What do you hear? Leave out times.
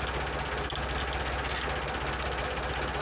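Tractor engine idling steadily, with a few light clinks of bolts being fitted to the hay rake's pulley bracket.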